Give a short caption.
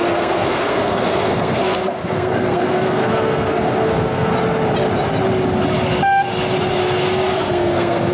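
Skagit tower yarder running with a steady mechanical whine that steps up and down in pitch as it works.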